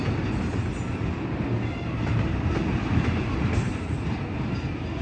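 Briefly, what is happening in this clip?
Goods train of BTPN bogie tank wagons rolling past close by: a steady rumble of steel wheels on rail, with sharp clacks over rail joints now and then and a faint, thin wheel squeal.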